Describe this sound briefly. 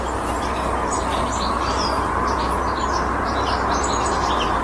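Small garden birds chirping and calling in short, high notes, scattered throughout, over a steady background hum.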